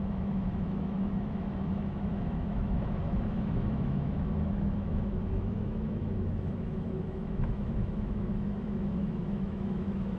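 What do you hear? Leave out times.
Steady low hum and rumbling noise of riding along city sidewalks.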